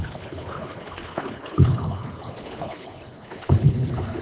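Paddle strokes of a small tour boat on a cave river: a low thump with a watery splash about every two seconds, with a few lighter knocks between, over a steady high hiss.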